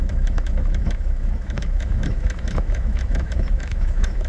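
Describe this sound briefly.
Four-wheel-drive vehicle driving on a dirt track, heard from inside the cab: a steady low rumble of engine and tyres with frequent short rattles and knocks from the rough surface.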